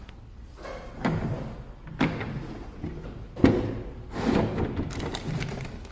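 Makita MAKPAC plastic tool case being opened, with three sharp clicks and knocks from its latches and lid in the first four seconds. Then a stretch of crinkly rustling as the paper manual and the plastic bags inside are handled.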